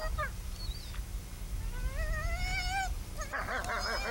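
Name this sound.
wolf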